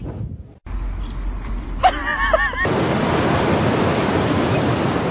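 Steady rushing noise of surf and wind, with no pitch or rhythm to it, starting about three seconds in. Just before it comes a short wavering animal cry.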